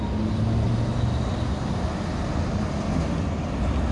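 Busy road traffic, with a heavy truck's engine running close by as a steady low drone under the general tyre and engine noise.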